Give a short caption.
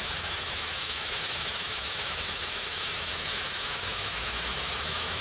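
1909 steam locomotive venting steam in a loud, steady hiss from its open cylinder drain cocks as it moves off.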